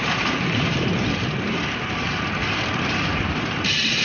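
Wind rushing over an action camera's microphone with the road noise of a bicycle rolling on pavement, steady, then much louder just before the end.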